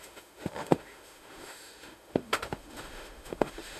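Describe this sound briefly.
Petrol chainsaw's two-stroke engine running.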